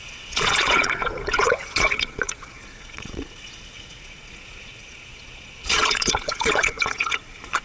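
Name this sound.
water splashing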